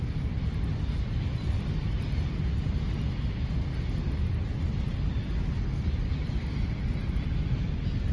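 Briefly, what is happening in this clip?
Steady low rumble with a rushing noise, as on board a ferry under way.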